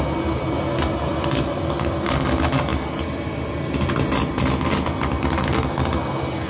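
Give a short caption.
Henry cordless vacuum cleaner running steadily while its crevice tool sucks up metallic foil confetti from a shaggy rug, the pieces rattling up the tool in quick, irregular runs of clicks.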